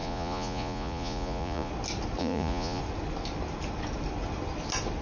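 Light clicks and ticks of chopsticks and a small fork against ceramic bowls, with quiet eating sounds and two sharper clicks near the end. A brief soft voice sound comes about two and a half seconds in.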